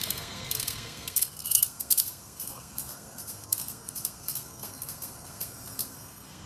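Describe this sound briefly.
Metal ratchet buckles on cargo restraint straps clicking and rattling as they are worked and tightened: many short, irregular clicks over a steady low hum.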